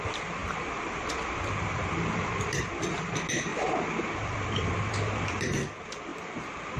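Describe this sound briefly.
Metal forks clinking and scraping on ceramic plates and a steel bowl during a meal, in many short irregular clicks.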